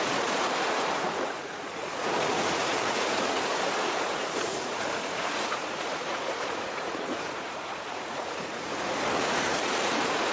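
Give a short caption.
Surf.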